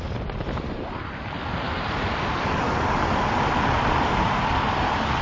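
Car driving along a road, heard from outside the car by the wheel: steady tyre roar and rushing wind on the microphone, growing a little louder about halfway through.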